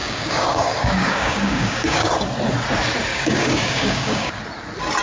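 A spatula stirring thick carrot halwa in a metal karahi, over a soft sizzling hiss, with a few sharp clicks where it knocks and scrapes the pan. The hiss falls away shortly before the end.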